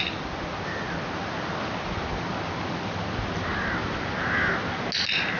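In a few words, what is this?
click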